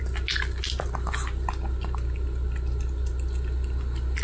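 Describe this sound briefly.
A Pomeranian's teeth chattering as its jaw trembles in excitement while it waits for a treat.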